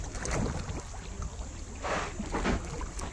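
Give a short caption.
Kayak running a shallow riffle: rushing water and paddle splashes, with wind buffeting the microphone.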